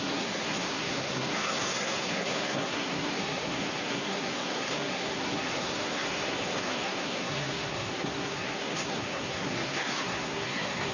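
Pneumatic stainless-steel cheese cutting machine at work: a steady mechanical noise with a faint hum and scattered short clicks. Two brief hisses come through, about a second in and again near the end.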